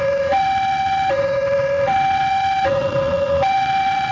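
Level-crossing warning alarm sounding, a steady two-tone signal that alternates evenly between a higher and a lower tone, each held about three quarters of a second, warning that a train is approaching and the barrier is down.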